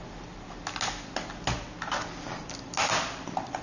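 Sharp plastic clicks and clatter from an Acer TravelMate 7520 laptop keyboard as a screwdriver pushes in its retaining tabs and the keyboard is prised up. The clicks come irregularly, the loudest a close pair about three seconds in.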